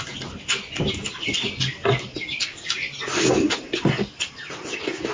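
Close-up eating sounds: wet chewing and lip smacks while eating chicken curry by hand, a run of short clicks with a few louder smacks.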